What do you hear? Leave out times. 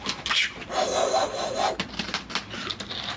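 A metal-edged flight case being opened by hand: a few clicks and knocks.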